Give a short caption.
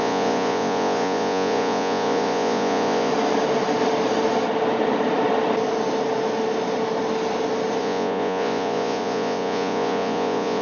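Spray booth extractor fan running with a steady hum, under the hiss of an airbrush spraying paint onto small model-car parts. The high hiss drops out briefly a few times.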